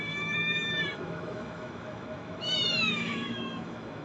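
Domestic cat meowing twice: a long drawn-out meow that ends about a second in, then a shorter meow a couple of seconds later that falls in pitch.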